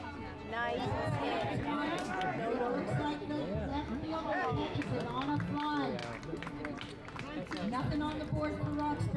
neoscenes: behind the backstop
behind the baseball backstop, in the bleachers, classic baseball, no gloves, hand-turned bats, and a casual atmosphere...